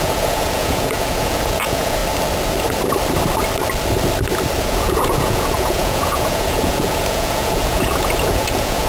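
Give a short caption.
Underwater ambience through an underwater camera: a muffled, steady rush of water with scattered sharp clicks.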